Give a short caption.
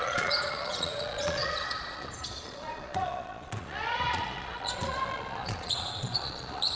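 Indoor basketball game: a basketball bouncing on the hardwood court, with players and spectators calling out in a large, echoing hall.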